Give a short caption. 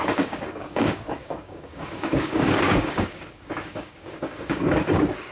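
Inflatable vinyl parrot swim ring being handled and shifted by fursuit paws: uneven vinyl rubbing and handling noise.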